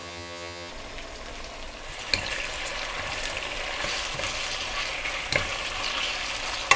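Thin-sliced beef shallow-frying in canola oil in a nonstick wok, sizzling steadily. The sizzle grows louder about two seconds in as the beef is stirred and turned with wooden spatulas. Three sharp knocks come from the spatulas striking the pan.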